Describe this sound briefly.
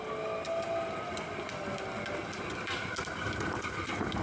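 Battery-powered ride-on toy Mustang (Power Wheels style) driving off: its electric drive motors whine steadily while its plastic wheels crackle and click sharply over the gritty concrete floor.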